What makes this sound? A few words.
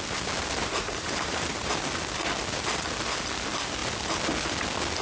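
chewing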